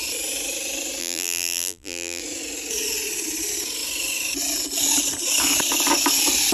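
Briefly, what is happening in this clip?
Micro 1:64-scale RC car's small electric motor and gears whining, rising and falling in pitch as it is driven, in stretches with pauses between.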